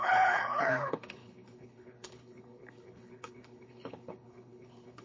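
A rooster crows once in about the first second, ending in a falling glide. After it comes a low steady electrical hum, with a few light clicks as the amplifier board is handled.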